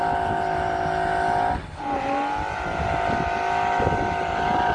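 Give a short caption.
Off-road 4x4 engines working through deep snow.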